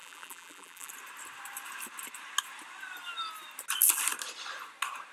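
Skateboard wheels rolling with a steady hiss, then sharp clacks and clatter of a board hitting and landing on ramps, loudest from about four seconds in.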